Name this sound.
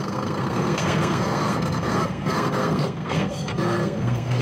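engine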